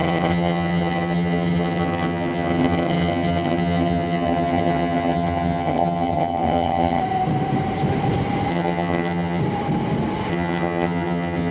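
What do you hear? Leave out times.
12-car Southern class 377 Electrostar electric multiple unit pulling away.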